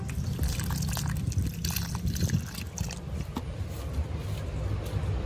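Water poured from a metal jug onto a plant and soil, splashing and dripping, with many small irregular drips and patters.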